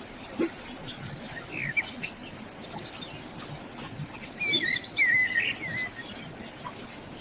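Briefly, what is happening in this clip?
Tropical forest ambience: insects drone steadily at a high pitch while birds give short chirping calls in clusters.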